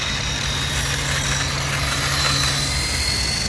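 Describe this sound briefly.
Small brushed electric motor of a battery-powered RC go-kart running, its high whine rising and falling again and again as the kart speeds up and slows down.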